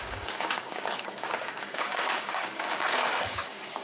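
Plastic postal mailer bag crinkling and rustling in a run of irregular crackles as it is opened by hand and a cardboard box is slid out of it, busiest in the second half.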